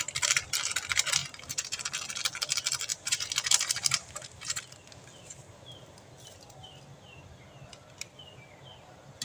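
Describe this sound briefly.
Coconut-milk vegetable stew simmering in a metal pan, bubbling and popping in stretches.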